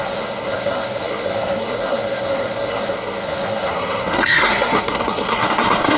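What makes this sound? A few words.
woodpecker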